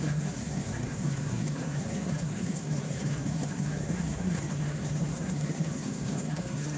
Soundscapes > Nature
WATRMisc-Samsung Galaxy Smartphone, CU Water, Flowing, Motor, Running Nicholas Judy TDC
Water flowing with motor running. Recorded at Green Top.